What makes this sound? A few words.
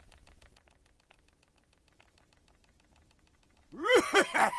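laughter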